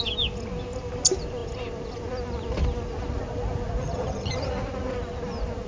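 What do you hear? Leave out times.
Insects buzzing with a steady hum, while birds give three short, fast chirping trills and a few sharp single ticks.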